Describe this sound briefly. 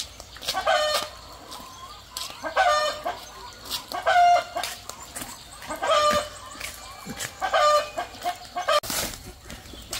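Chickens clucking.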